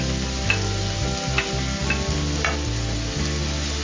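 Chopped onions and green chillies sizzling in hot oil in a nonstick pan, stirred with a wooden spatula. A few sharp ticks stand out, the loudest about two and a half seconds in.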